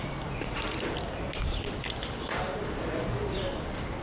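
Hands handling an electrical wire on a workbench: a few faint, sharp clicks and ticks, the sharpest about two and a half seconds in.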